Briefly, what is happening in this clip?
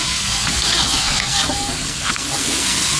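Spice paste with bay leaves sizzling in hot oil in a wok, growing louder as it heats.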